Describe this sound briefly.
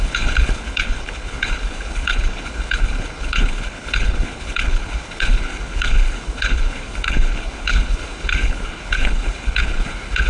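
Footsteps on packed snow while walking.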